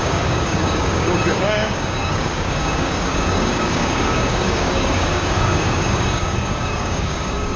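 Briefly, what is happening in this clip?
Steady machinery hum of a ship's engine control room.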